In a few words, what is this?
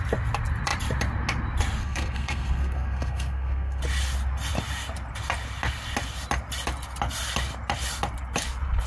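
wood strikes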